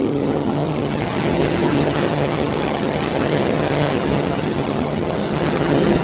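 Sea surf washing over rocks: a steady rush that swells about one and a half seconds in and again near the end.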